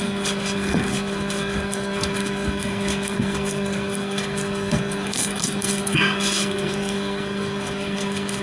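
Cardboard pieces being handled and slid over paper on a cutting mat: faint scattered taps, with a short burst of rustling and scraping a little past halfway, over a steady low hum.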